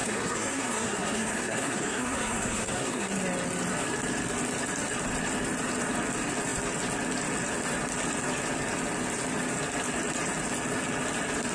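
Cooking oil sizzling steadily in a wok as it heats on an induction cooktop, with a few faint crackles.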